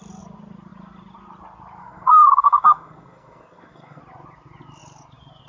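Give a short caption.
Zebra dove (perkutut) cooing.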